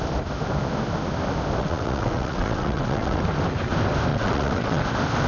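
Storm wind buffeting the microphone over heavy surf breaking on a beach: a loud, steady rumble that is strongest in the low end and never lets up.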